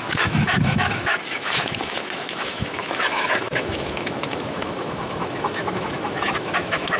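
A dog panting close by in short, quick breaths, coming in several bouts.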